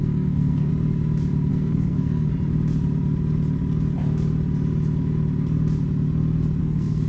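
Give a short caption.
A vehicle engine idling steadily: an even low hum that does not change, with a few faint clicks and knocks over it.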